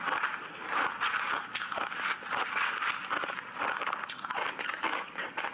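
Close-up crunching of frozen shaved ice being chewed, a dense run of crackles that goes on without a break.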